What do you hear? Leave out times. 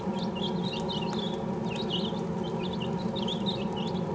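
A brood of six-day-old chicks peeping continuously, many short high chirps overlapping, with a few sharp clicks and a steady low hum underneath.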